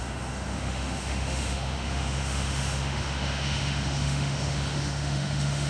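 Steady low hum of a motor vehicle's engine running, a little louder toward the end, with a few faint high bird chirps.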